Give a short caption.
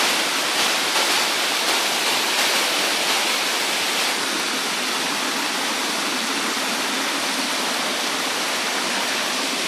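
Water from a tiered limestone waterfall cascading into pools: a steady rushing noise that changes character a few times.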